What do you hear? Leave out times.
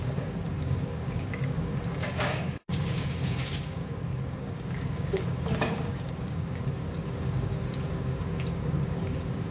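Garlic sizzling as it fries in oil in a wok.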